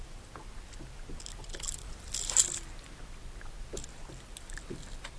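Light clicks and rattles of a lipless crankbait and its treble hooks being handled as a small largemouth bass is unhooked, with two short rustling bursts about one and a half to two and a half seconds in.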